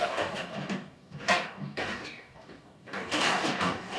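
Metal pots and plates clattering in a wire dish rack as they are handled, several separate knocks, the last leaving a short metallic ring near the end.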